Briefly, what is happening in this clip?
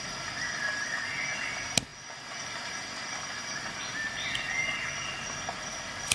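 Several sharp clicks over a steady background hiss.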